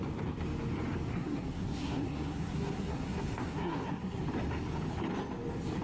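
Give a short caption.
CAT 320D2 hydraulic excavator's diesel engine running steadily under digging load, with scattered knocks and clanks as the steel bucket breaks up old asphalt and dirt.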